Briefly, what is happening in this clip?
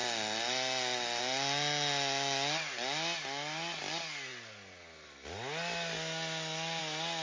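Large professional two-stroke chainsaw cutting wood at high revs, its pitch wavering and sagging under the load of the cut. Several times it drops back toward idle and sweeps back up to full throttle.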